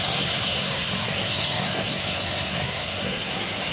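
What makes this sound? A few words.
tractor engine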